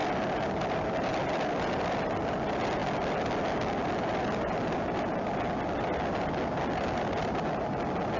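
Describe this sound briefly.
Steady rush of wind and tyre noise from a Denzel Rush 4 electric dirt bike cruising at about 43 mph, with no engine note.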